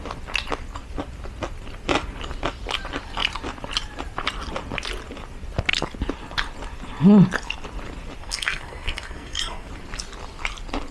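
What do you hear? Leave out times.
Close-miked chewing of crispy deep-fried chicken feet, bones and all, with many small crunches throughout.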